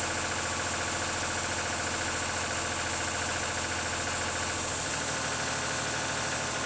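UTB 445 DTC tractor's diesel engine idling steadily, with a fast, even exhaust beat; its note shifts slightly about four and a half seconds in.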